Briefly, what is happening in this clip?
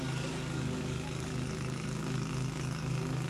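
An engine running steadily at idle: a low hum with a fast, regular pulse.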